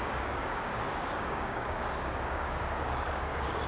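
Reading Blue Mountain & Northern 4-6-2 steam locomotive No. 425 standing at the station, giving off a steady hiss over a low rumble.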